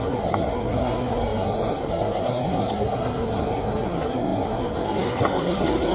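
Ocean surf washing and breaking against a rock platform, a steady rushing noise, with wind on the microphone.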